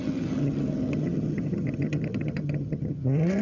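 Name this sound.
car exhaust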